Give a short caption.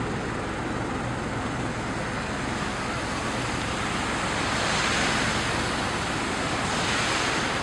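Steady rumble and rush of a vehicle driving through shallow floodwater.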